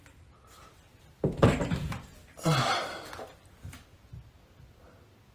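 A man breathing out hard twice, about a second apart, from the effort of a cable exercise set. A few faint clicks follow.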